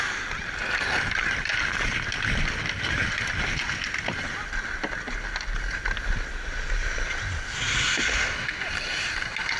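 Hockey skate blades carving and scraping across outdoor rink ice, with sharp clacks of sticks and puck and a longer hissing scrape about eight seconds in. A crowd talks in the background.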